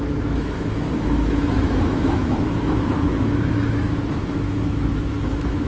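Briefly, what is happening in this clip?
Low background rumble with a steady hum underneath.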